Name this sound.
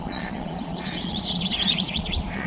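songbird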